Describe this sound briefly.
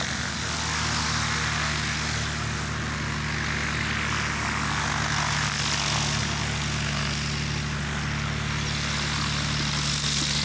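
Single-engine high-wing light airplane, its piston engine and propeller droning steadily as it comes in low over a grass airstrip.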